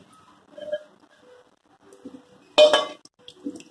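Spoon scraping curry out of a cooking pan into a glass bowl: a few soft scrapes and clinks, then one sharp, loud clink of utensil on pan about three seconds in.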